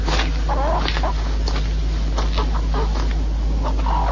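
Chickens clucking now and then in short, scattered calls.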